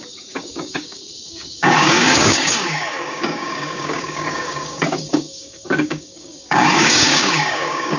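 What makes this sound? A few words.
miter saw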